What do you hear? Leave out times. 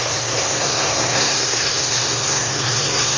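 A John Deere hot farm pulling tractor's diesel engine running flat out under full load while pulling the sled, its black smoke the sign of heavy fuelling.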